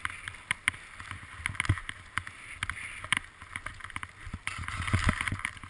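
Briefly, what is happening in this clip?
Skis swishing and scraping through powder snow on a downhill run, with wind on the microphone and frequent small knocks and clicks.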